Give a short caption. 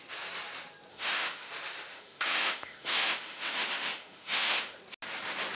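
Rice grains swishing in a flat woven winnowing basket as it is tossed and shaken.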